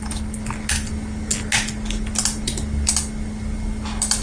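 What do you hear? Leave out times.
Computer keyboard keys and mouse buttons being pressed in scattered, irregular clicks and taps while working keyboard shortcuts, over a faint steady low hum.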